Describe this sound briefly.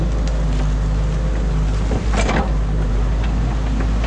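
Excavator's diesel engine running steadily under the rush of water pouring over a concrete weir.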